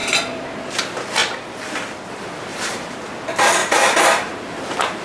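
Metal tongs clicking and scraping against the wire rack and glass bowl of a halogen convection oven: a few light, scattered clinks, with a short cluster of them about four seconds in.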